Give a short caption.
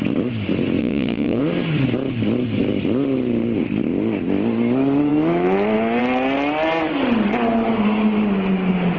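Yamaha YZF-R6 inline-four motorcycle engine in a lawn tractor, with a sudden loud burst as it pulls away.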